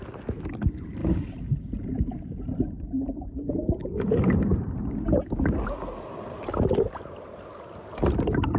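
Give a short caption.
Muffled sloshing and gurgling of seawater around a camera at or under the sea surface, with a steady low rumble.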